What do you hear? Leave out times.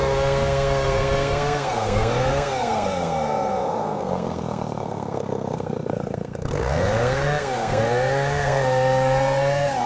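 Stihl 070 chainsaw ripping lengthwise through a log under steady load, its engine holding one even pitch.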